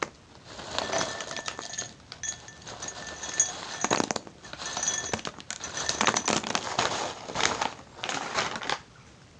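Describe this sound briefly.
A plastic snack bag crinkling and tearing open with a few sharp cracks.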